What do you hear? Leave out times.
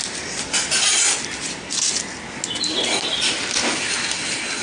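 Plastic crates being handled: sharp clacks and knocks of the red plastic crate and its crate lid, with the rustle of foam net sheeting pressed in by hand.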